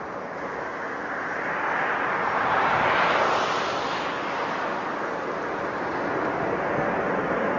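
Four-engine Airbus A340 jet airliner climbing out at takeoff thrust, its engine noise swelling to a peak about two and a half to three and a half seconds in as it passes close overhead, then easing and building again.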